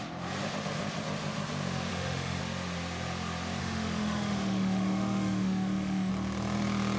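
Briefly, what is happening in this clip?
Lifted mud truck's engine revved hard and held at high revs while its tyres spin through the mud.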